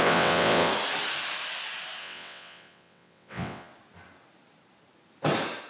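A motor vehicle going by outside, loud at first and fading away over about three seconds. Then two short knocks about two seconds apart.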